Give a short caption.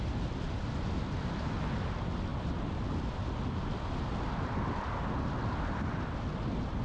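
Steady low rumble and tyre hiss of a car driving on town roads.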